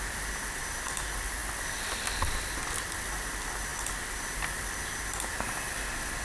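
Computer mouse clicking, a few sharp single clicks spaced irregularly, over a steady low hum and hiss; one click about two seconds in is louder, with a low bump.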